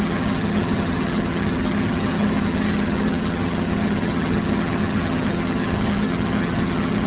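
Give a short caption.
A freshly built Buick 455 Stage 1 V8 runs at a steady, unchanging speed during its first-start camshaft break-in.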